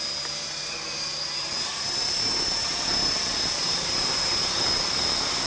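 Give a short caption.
Align T-REX 450 electric RC helicopter, fitted with a five-blade main rotor and a four-blade tail rotor, flying: rotor noise under a steady high-pitched whine that wavers slightly in pitch, swelling and easing in loudness as it moves about.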